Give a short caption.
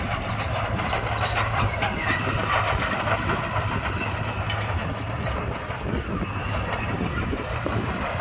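Bulldozer's diesel engine running steadily at working revs, with rattling and clanking from its steel tracks.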